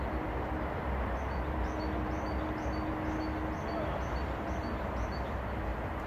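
Steady outdoor background rumble over an open sports pitch, with faint high chirps repeating about twice a second through the middle. Near the end, a short, sharp blast on a coach's whistle.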